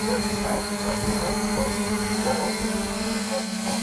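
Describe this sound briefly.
Quadcopter drone's propellers humming steadily at a constant pitch.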